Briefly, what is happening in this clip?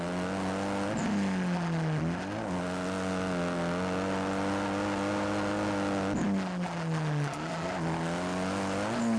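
Nissan SR20DET turbocharged 2.0-litre inline-four, heard on an exhaust mic, revving up and down over and over as the car is driven sideways.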